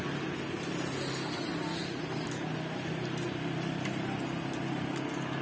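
Steady low hum of a motor vehicle engine running at an even pitch, with street noise.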